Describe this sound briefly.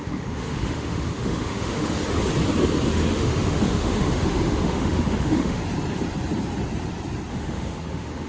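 Land Rover engine running as the vehicle drives.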